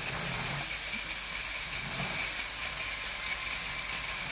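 Lego Technic bucket wheel excavator's electric motors running together: the conveyor belts and bucket wheel turn while the two L-motor-driven crawler tracks drive the model forward. The sound is a steady whirring of plastic gears, belts and treads.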